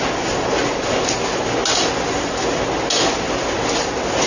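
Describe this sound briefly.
A metal utensil clinking and scraping against a large metal wok while pancit bihon noodles are stirred and tossed, about nine irregular knocks.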